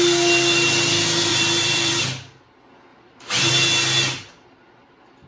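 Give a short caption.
Cordless drill running against the wooden door jamb, boring countersink holes for screws.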